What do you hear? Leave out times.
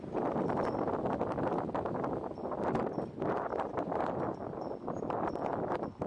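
Wind buffeting the microphone in loud, uneven gusts as the camera moves along, with a scatter of small clicks and rattles underneath.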